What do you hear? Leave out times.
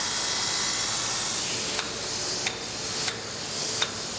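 Angle grinder's disc cutting into a marble block: a steady, loud hissing grind.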